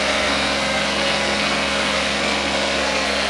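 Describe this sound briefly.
Kubota compact tractor's diesel engine running steadily while it pulls a ridger through the soil.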